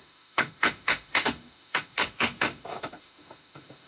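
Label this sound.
hammering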